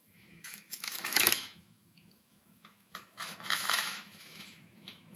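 Baking parchment crinkling in two short bursts, the louder about a second in and another about three and a half seconds in, as a piece of pizza toast is lifted off it.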